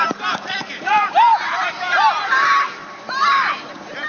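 Several people shouting and yelling in high-pitched voices in short calls, with one call held briefly near the end.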